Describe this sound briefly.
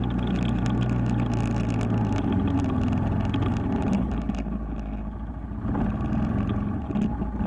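Four-wheeler (ATV) engine running as it is ridden, its pitch rising and falling with the throttle.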